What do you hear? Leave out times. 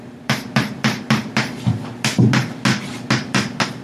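Chalk on a chalkboard writing a row of capital letters.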